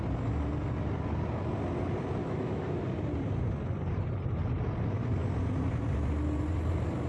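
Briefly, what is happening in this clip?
A large road vehicle, a bus or truck, running steadily with engine drone and road noise. The engine tone wavers a little in pitch.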